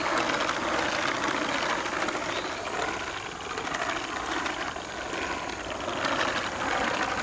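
Hand-cranked Chapin bag seed spreader being cranked while spreading fine grass seed: a rapid whirring clatter of its gear-driven spinner. It eases off in the middle and picks up again near the end.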